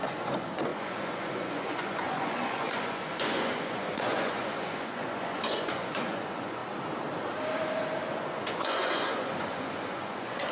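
Motorcycle assembly-line factory ambience: a steady background hum with scattered clicks and clanks of parts and tools being handled. Two louder metallic bangs come about four seconds in and again later, with a brief motor whine just before the second.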